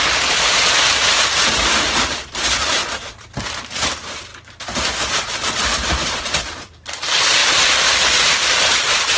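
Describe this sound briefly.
Packing material crinkling and rustling as it is crumpled and stuffed into a cardboard box around wrapped items as void fill.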